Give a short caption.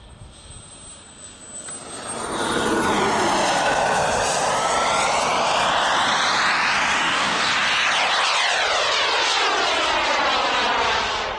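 Turbine engines of radio-controlled model jets flying past, loud and swelling and fading as each one passes.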